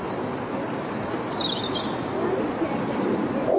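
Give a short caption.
Steady rush of floodwater.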